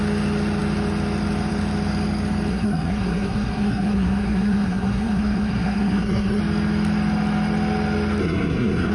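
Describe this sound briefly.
Walker MTGHS riding mower's Kohler engine running steadily at mowing speed, with the deck blades and grass-handling blower turning as it cuts and bags grass and leaves.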